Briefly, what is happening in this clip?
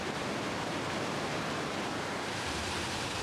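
Waterfall and the cascading rocky stream below it: a loud, steady rush of falling water.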